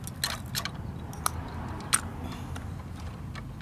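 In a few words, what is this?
toy model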